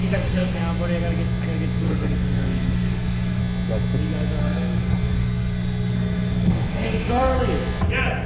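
Steady electrical mains hum from the stage's sound equipment, with faint voices talking underneath.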